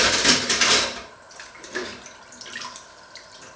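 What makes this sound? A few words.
kitchen sink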